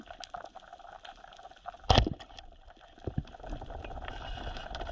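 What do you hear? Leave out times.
Underwater sound on a spearfisher's diving camera: water rushing and gurgling against the housing, with scattered sharp clicks and several louder gurgling surges.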